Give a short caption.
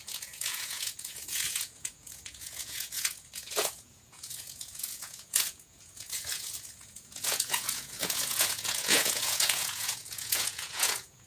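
Plastic parcel packaging being unwrapped by hand: irregular crinkling and rustling, with tearing and a few sharp snaps.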